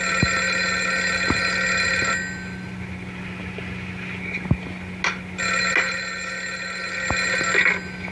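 Bedside corded telephone ringing twice, each ring about two seconds long with a pause of about three seconds between them.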